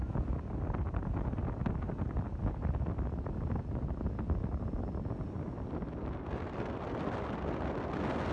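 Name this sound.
wind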